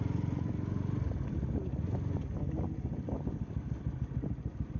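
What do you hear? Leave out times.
Motorcycle engine running while the bike is ridden slowly, its pitch rising and falling a few times with the throttle.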